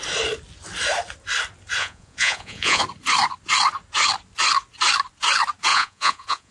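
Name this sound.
knife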